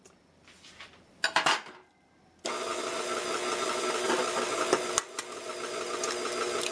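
KitchenAid stand mixer switched on about two and a half seconds in, its motor running at a steady whir as the flat beater creams butter and sugar. A brief clink comes before it starts, and a single sharp tap about halfway through.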